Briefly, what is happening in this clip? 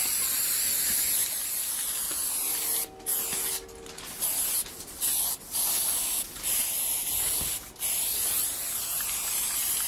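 Aerosol spray-paint can hissing as it sprays, in short bursts broken by quick pauses.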